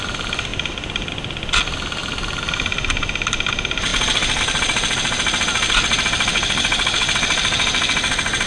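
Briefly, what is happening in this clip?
Airsoft electric rifles firing in full-auto bursts.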